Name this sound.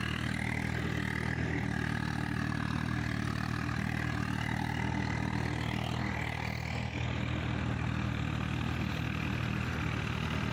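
tractor engine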